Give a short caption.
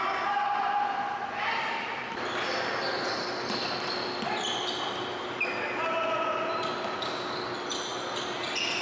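Live sound of an indoor basketball game in an echoing gym: the ball bouncing on the hardwood floor among repeated sharp knocks, with indistinct players' voices and calls.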